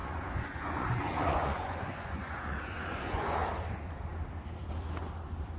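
Road traffic passing, the noise swelling twice, over a steady low rumble.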